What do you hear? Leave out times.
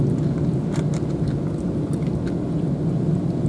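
A cat eating wet food from a plastic tray, with faint scattered clicks of chewing over a steady low rumble.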